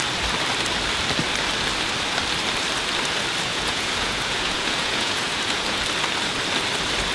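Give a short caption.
Steady rain hiss with a brighter high band, broken a few times by single sharp ticks.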